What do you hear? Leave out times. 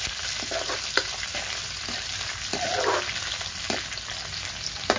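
Food frying in hot oil in an iron karahi (wok) over a wood fire.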